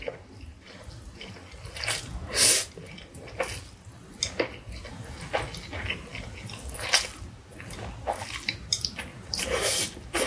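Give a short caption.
Close-up slurping and chewing of Indomie Mi Goreng instant noodles: many short hissy slurps at irregular intervals.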